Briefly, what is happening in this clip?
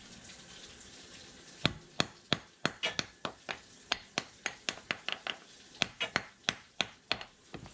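Steady hiss of running water from the sewer jetter's hose line in the drain.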